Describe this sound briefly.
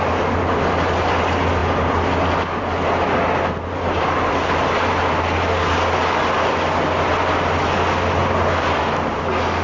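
Diesel engine and hydraulics of a Hitachi Zaxis 520 LCH high-reach demolition excavator running steadily, a constant low hum under a dense, even rush of machine noise.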